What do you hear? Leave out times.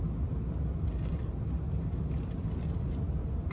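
Steady low rumble of a car travelling at highway speed: tyre and engine noise on the road.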